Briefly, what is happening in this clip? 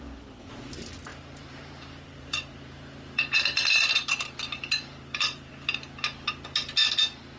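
Small metal parts and hand tools clinking and rattling as they are handled.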